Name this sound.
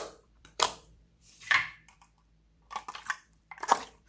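slime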